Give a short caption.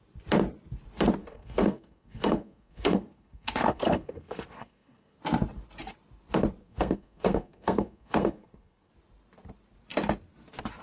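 Chef's knife chopping a cucumber directly on an iPad screen covered with a Buff shock-absorbing protector.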